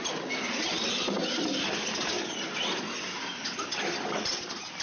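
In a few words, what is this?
RC truck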